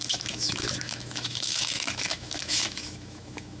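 A stack of glossy Panini Prizm trading cards handled in the hands, cards sliding and flicking against each other in quick crisp rustles and clicks, thinning out in the last second.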